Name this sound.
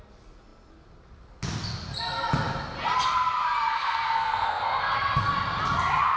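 ball and crowd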